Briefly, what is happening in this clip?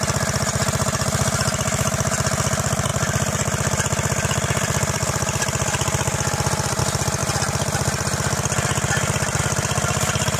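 Wheel Horse Suburban garden tractor's 6 hp Tecumseh single-cylinder engine running steadily.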